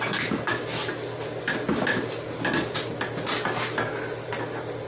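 Metal utensil clinking and scraping against a baking pan and a plate as a piece of oven-baked chicken is lifted out and served: a run of irregular light clicks and scrapes.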